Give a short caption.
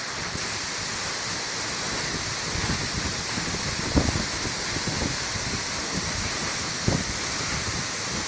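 Galaboda waterfall pouring onto rock, a steady close rushing of falling water.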